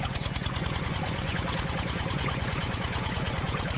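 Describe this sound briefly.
Miniature single-cylinder stationary diesel engine running with a rapid, even chugging beat as it drives a small water pump. Water pours and splashes from the pump's outlet pipe.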